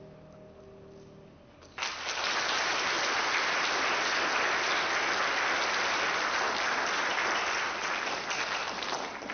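The last chord of viola and piano fades away. About one and a half seconds in, an audience breaks into applause, which goes on steadily and thins out near the end.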